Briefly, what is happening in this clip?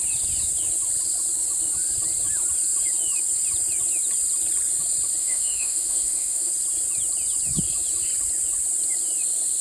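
Steady high-pitched drone of insects in the bush.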